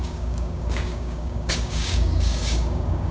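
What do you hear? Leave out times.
Mondial Super Power 40 desk fan running with a steady low hum, with scattered irregular clicks and knocks throughout.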